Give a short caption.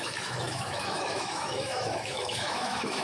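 Harbour water lapping and sloshing against a concrete edge, an irregular splashing wash.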